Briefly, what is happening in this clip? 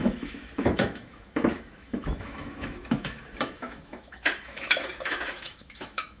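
Ladle knocking and scraping in a metal stockpot, with irregular clinks, as milky stew is ladled and poured into a ceramic bowl.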